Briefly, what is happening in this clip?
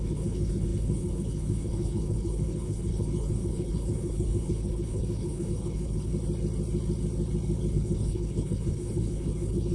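Ford 6.7 Powerstroke turbodiesel V8 idling steadily, a low, even exhaust rumble with no change in speed.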